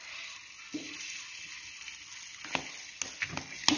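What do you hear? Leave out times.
Kutab flatbreads sizzling on a hot saj griddle over a wood stove: a steady hiss.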